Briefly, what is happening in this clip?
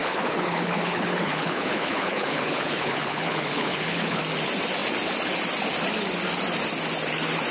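River water rushing through rapids and pouring between rocks, a steady, unbroken noise of white water.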